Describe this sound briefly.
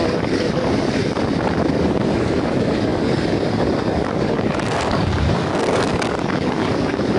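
Heavy wind noise on the microphone, with storm surf breaking on the shore.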